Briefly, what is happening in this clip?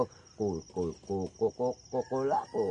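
Crickets trilling, a high pulsed chirp that carries on steadily.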